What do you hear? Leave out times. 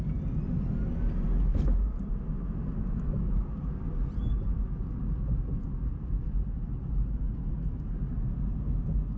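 Steady low road rumble and wind noise heard inside the cabin of an electric Smart fortwo 451 driving at speed.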